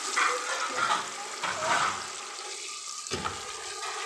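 Tomato juice being poured from a plastic jug into a cooking pot of hot oil: a steady splashing, pouring sound with sizzling.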